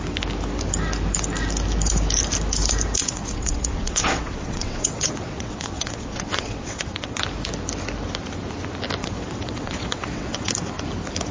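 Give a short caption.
Amazon parrot chewing a hard plastic foot toy: irregular sharp clicks, crunches and scrapes of beak on plastic, coming in busy flurries with pauses between.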